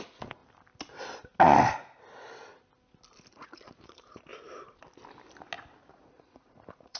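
A person eating instant ramen noodles: slurping and chewing, with many small wet clicks and smacks. About one and a half seconds in there is a loud, short puff of breath, as from a mouth burning on hot, spicy noodles.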